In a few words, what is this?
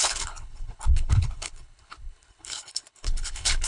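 card pack wrapper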